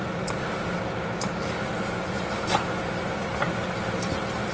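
Wooden chopsticks working cold noodles in a plastic takeout tray: a few light clicks and soft squishes, the sharpest click near the middle, over a steady room hum.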